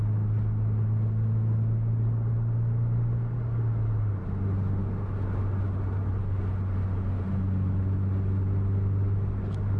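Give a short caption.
Engine and road noise of a fast-moving car, heard from inside its cabin: a steady low drone whose pitch creeps up and drops back a few times.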